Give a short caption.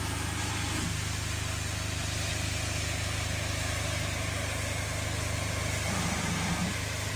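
A steady low engine drone, like an idling engine, holds unchanged throughout.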